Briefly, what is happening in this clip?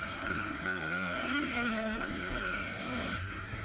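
Honda MX2 motocross bike's engine revving hard under race conditions, its pitch climbing as the rider accelerates and dropping off again into corners, over and over, with wind noise on the helmet-mounted camera.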